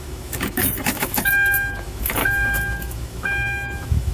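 Keys jingling and clicking as the ignition key of a Hyundai Santa Fe is put in and turned, then the car's dashboard warning chime sounding about once a second, each chime a clear tone about half a second long.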